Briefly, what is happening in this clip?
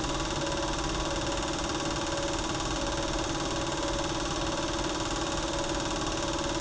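Film projector running steadily.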